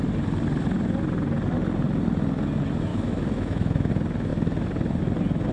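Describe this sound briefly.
CH-53 heavy transport helicopter running on the ground with its rotors turning: a dense, steady rotor and turbine roar.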